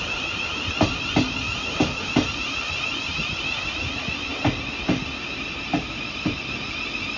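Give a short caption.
Electric trains at a station platform.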